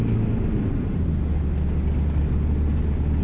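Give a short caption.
Iveco Daily minibus's 3.0-litre diesel engine heard from inside the cabin, accelerating hard with the pitch rising and dropping through several gear changes.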